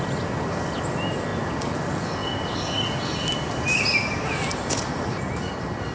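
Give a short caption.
Wild songbirds chirping and calling off and on, in short notes.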